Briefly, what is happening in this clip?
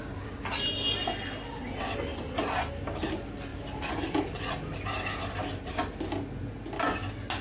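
A metal spatula stirring ground spices through oil and water in a stainless steel pot, with irregular scrapes and clinks against the pot and a faint sizzle underneath.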